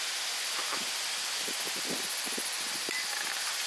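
Beer being poured from a drinking glass back into a glass beer bottle: faint trickling and glugging over a steady background hiss, with one sharp glass clink about three seconds in.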